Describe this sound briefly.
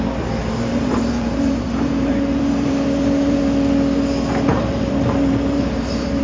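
JR 415 series electric train approaching: a steady hum with a low tone and a higher tone over a low rumble.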